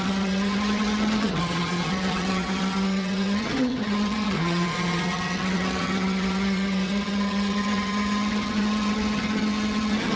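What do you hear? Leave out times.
Citroën DS3 R5 rally car's turbocharged 1.6-litre four-cylinder engine, heard from inside the cabin, running hard at high revs.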